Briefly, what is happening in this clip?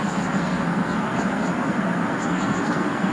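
Small birds chirping in short, repeated calls over a steady distant rumble that slowly grows louder.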